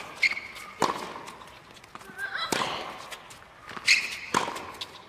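Tennis rally on a hard court: the ball struck back and forth with racquets, a sharp pop on each hit and bounce, spaced a second or more apart. Short high-pitched sounds come with some of the hits.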